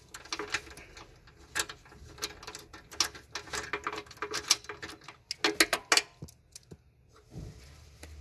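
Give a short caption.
Hand ratchet clicking in quick runs as a bolt is turned out with a socket on a long extension. The clicks come in bursts separated by short pauses.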